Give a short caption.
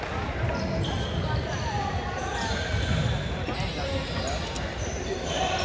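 Indoor basketball gym ambience: a basketball bouncing on the hardwood court and voices echoing around a large hall, with a few short high-pitched squeaks.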